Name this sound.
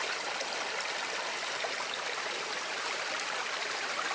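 stream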